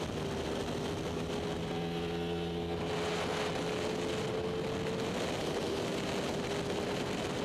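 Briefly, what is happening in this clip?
Racing motorcycle engine at high revs, heard from the bike itself under heavy wind rush. The engine note holds fairly steady for long stretches.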